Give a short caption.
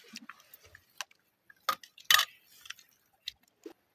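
People eating rice and grilled fish with their hands: scattered chewing, lip-smacking and small clicks of handling food.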